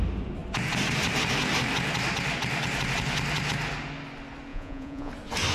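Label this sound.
airsoft gun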